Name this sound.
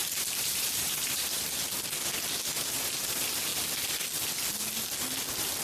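rain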